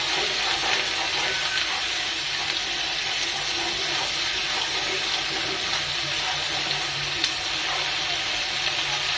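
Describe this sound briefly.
Ginger-garlic and cumin paste frying in hot oil with onion paste in a non-stick wok: a steady sizzle, with a wooden spatula stirring through it.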